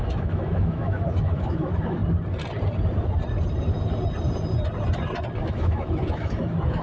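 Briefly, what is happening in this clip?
Steady engine and road noise heard from inside a moving vehicle, with people talking over it.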